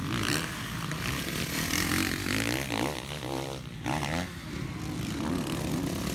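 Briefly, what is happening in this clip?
Motocross dirt bikes racing past on a dirt track, their engines revving up and dropping back again and again as they accelerate, shift and pass.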